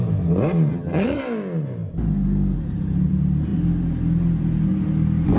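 Suzuki Hayabusa's inline-four through an aftermarket race slip-on exhaust, super loud: three quick throttle blips in the first two seconds, then a steady low-rev drone as the bike rolls along, and another rev near the end.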